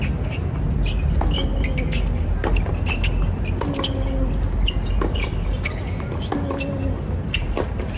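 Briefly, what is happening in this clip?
Tennis rally on a hard court.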